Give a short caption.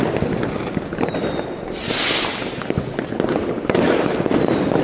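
Fireworks: a dense crackle of firecrackers and sharp bangs, with a couple of falling whistles.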